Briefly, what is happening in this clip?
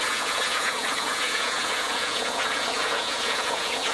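Hypertherm plasma torch on a CNC plasma table cutting steel plate, the arc running as a steady, unbroken rush of noise.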